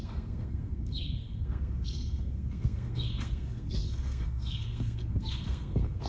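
A small bird chirping over and over, short high calls about once a second, over a faint steady low rumble.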